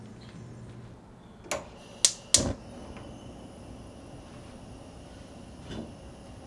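A gas stove burner being lit under an empty pan: three sharp clicks a little past one and a half seconds in, then a faint steady hiss from the flame, with one more small knock near the end.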